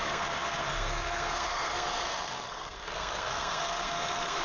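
Corded jigsaw sawing through a wooden board, its motor running with the blade cutting. The sound dips briefly about three seconds in, then carries on.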